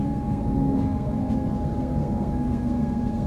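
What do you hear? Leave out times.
Inside a Comeng electric suburban train braking to a stop at a station.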